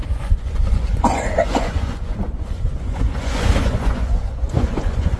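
Rustling and crinkling of a pop-up tent's fabric and its carry bag as the folded tent is pulled out of the bag and begins to spring open, in irregular bursts over a steady low rumble.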